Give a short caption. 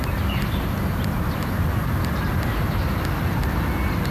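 Outdoor park ambience.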